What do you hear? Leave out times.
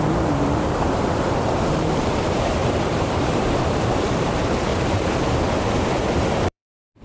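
Waterfall pouring through a rocky gorge into a pool: a loud, steady rush of falling water.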